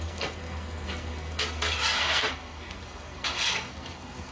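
Metal spatulas scraping across a Blackstone griddle's steel cooktop as chopped bacon is turned: a couple of light clinks at the start, then a longer scrape about two seconds in and a shorter one near the end.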